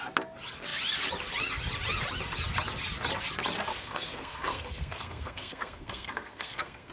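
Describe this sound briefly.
Long carbon fishing pole rubbing and scraping as it is slid out to place the groundbait cup.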